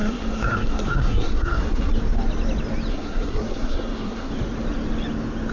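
Birds calling: a run of three short arched notes about a second in, repeated near the end, with many brief high chirps scattered through, over a steady low rumble.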